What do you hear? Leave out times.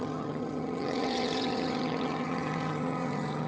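Saito FG-84R3 three-cylinder radial petrol engine of a 1/3-scale Piper J-3 Cub model plane flying low past.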